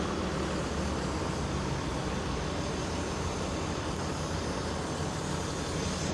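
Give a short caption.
Diesel engine of a large intercity bus idling steadily, a low even hum.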